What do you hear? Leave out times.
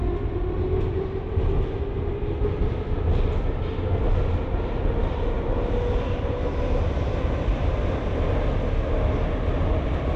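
Soviet-built 81-717-type metro car departing.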